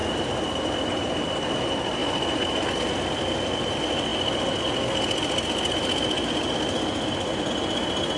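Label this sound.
diesel locomotive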